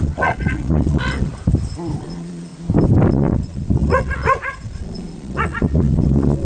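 Short animal calls, a few in quick succession about three and a half seconds in, over a rough low-pitched noise.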